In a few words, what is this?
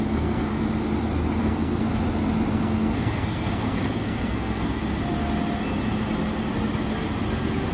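truck engine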